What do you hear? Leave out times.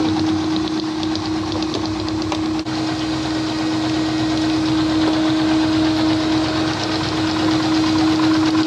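Three-layer rotary dishwasher-tablet press running at high speed: a steady mechanical drone with a constant mid-pitched tone.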